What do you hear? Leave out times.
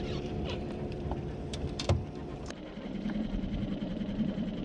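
Outboard motor of about 90 hp running steadily at low trolling speed.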